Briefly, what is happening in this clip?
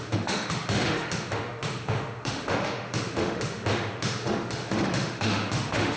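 Football being juggled.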